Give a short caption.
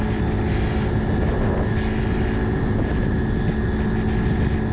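Brixton Cromwell 125's single-cylinder engine running at a steady speed under way, an even drone over a rush of low noise.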